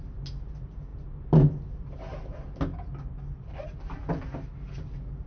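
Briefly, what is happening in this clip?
A cardboard card box being opened by hand: a folding knife cutting the seal.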